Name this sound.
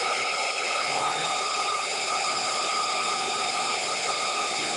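power tool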